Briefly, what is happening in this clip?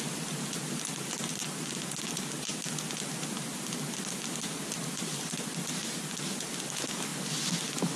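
Wood campfire burning, crackling with scattered sharp pops over a steady low rush of flame.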